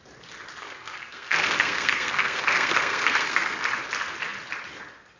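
Audience applauding, growing loud about one and a half seconds in and dying away near the end.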